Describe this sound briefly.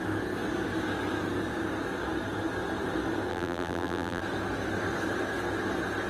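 Propane torch and gas furnace burner running with a loud, steady rushing hiss while melting a zinc anode in a cast iron pan.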